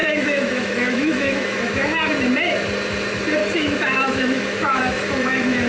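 A woman talking over a steady electric motor hum.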